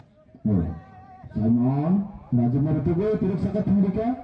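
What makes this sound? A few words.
male voice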